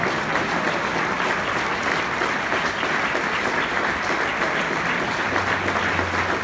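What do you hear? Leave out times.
Applause from the audience and the band: many hands clapping steadily.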